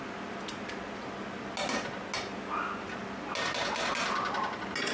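Utensils clinking and tapping against a stainless steel pot of béchamel sauce: scattered sharp clicks, a few around two seconds in, a quick run of them around three and a half to four seconds, and a pair near the end.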